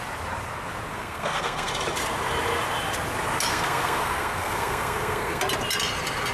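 Steady roadside traffic and street noise. It steps up slightly about one and a half seconds in. Over it come a few sharp clinks of a steel ladle against steel pots: one about halfway through and a quick cluster a couple of seconds later.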